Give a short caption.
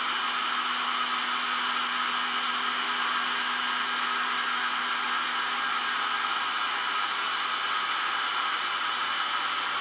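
Sherline benchtop CNC mill running its warm-up routine: a steady motor whir with whining stepper-drive tones that shift in pitch a few times as the axes change moves.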